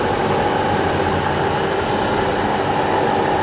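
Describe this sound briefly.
Pool filter pump running steadily, a constant motor hum while the pool is vacuumed.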